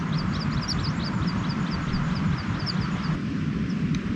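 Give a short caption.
A small bird singing faintly.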